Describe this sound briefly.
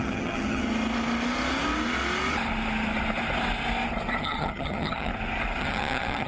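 Class 8 off-road race truck running at racing speed over desert dirt, engine and rough-ground noise heard from on board.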